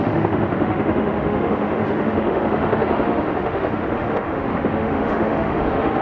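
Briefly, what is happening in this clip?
Sikorsky S-64 Air-Crane heavy-lift firefighting helicopter flying close by, its rotor beating steadily over the engine noise.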